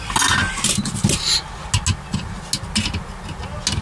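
Light clicks and knocks of hand tools being handled on a workbench, about ten scattered taps with a brief rustle early on, as side cutters are picked up.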